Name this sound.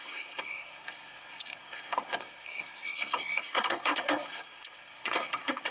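ratchet wrench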